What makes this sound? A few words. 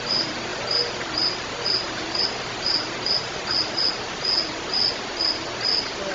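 insect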